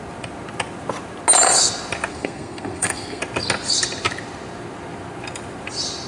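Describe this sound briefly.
Metal clinks and clatters of a compact router and its collet wrench being handled while a router bit is fitted, with three louder clatters.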